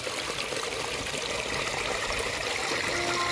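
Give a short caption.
Small rocky brook trickling and splashing over stones in a steady wash of running water.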